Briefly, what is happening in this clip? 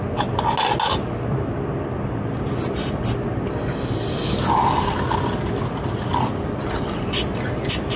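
Homemade slime being worked in a glass bowl with a utensil: faint squishing and scattered sharp clicks of the utensil against the glass.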